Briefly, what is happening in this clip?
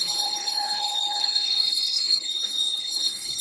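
Open-top hopper cars rolling slowly through a curve, their wheel flanges squealing in several steady high tones that come and go over the rumble of the wheels on the rail.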